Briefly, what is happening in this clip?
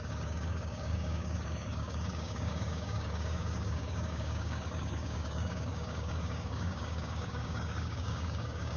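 Supercharged LS V8 engine of a VL Commodore running loud and steady at low revs.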